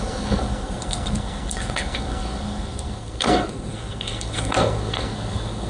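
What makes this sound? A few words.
crepes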